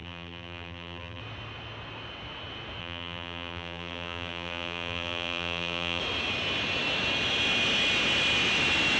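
Jet engines of the Aftershock jet fire truck running with afterburner flames from its twin stacks: a steady high whine over a rushing noise, growing steadily louder as the truck approaches.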